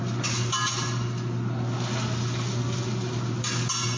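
Metal spatula clinking and scraping on a steel teppanyaki griddle, in two short bursts of metallic clatter: one about half a second in and one near the end. A steady low hum runs underneath.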